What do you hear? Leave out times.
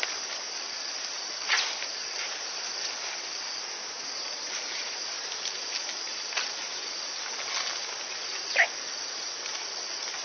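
Steady high-pitched insect chorus, with faint scattered rustles and light taps from palm-leaf thatch being handled on a bamboo roof frame.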